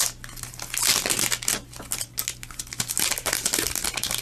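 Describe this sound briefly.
Trading-card pack wrappers being torn open and crinkled by hand, in irregular bursts of rustling with sharp clicks, over a steady low hum.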